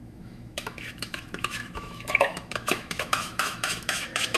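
A metal spoon scraping and clinking in a rapid, uneven run of short clicks as Greek yogurt is scooped from its plastic cup into a glass blender jar. It starts about half a second in.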